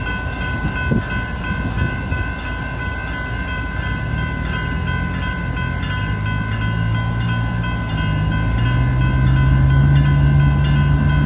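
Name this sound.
train horn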